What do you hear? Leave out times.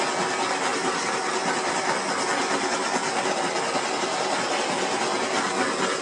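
Small handheld gas torch burning with a steady hiss as it is swept over a wet resin surface.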